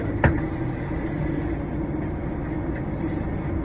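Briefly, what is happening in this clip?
Steady low hum of an idling truck heard from inside the cab.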